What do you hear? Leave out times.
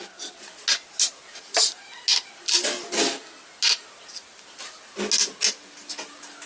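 Small batches of whole spices and seeds tipped into a dry metal frying pan, landing with faint, irregular clicks and brief rustles against the metal.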